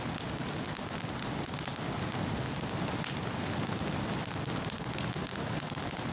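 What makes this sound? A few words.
static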